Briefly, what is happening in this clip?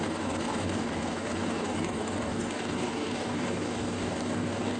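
A Yakovlev Yak-52's nine-cylinder M-14P radial engine, just fired up on start.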